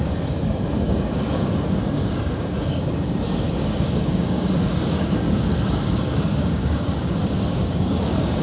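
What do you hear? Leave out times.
Freight train of open high-sided wagons rolling steadily past: a continuous rumble of steel wheels on the rails.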